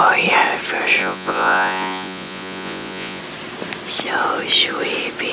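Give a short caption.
Soft whispering in two stretches.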